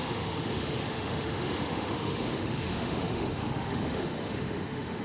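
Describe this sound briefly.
Twin rear-mounted turbofan engines of a business jet running at taxi power as it rolls away, a steady jet noise.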